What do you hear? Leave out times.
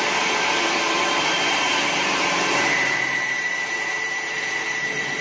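CNC wood lathe running, its cutter shaping a spinning wooden spindle with a steady, loud cutting and motor noise.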